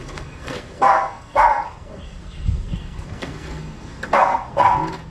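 A dog barking: two short barks about half a second in, then two more about four seconds in.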